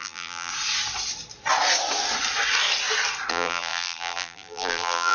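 Wooden spatula stirring and scraping a grainy besan-and-ghee mixture around a nonstick kadai as one-string sugar syrup is mixed in, in several long scraping strokes with short pauses between them.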